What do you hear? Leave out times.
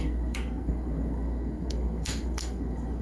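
Sharp clicks and snaps of plastic, a dozen or so at irregular intervals.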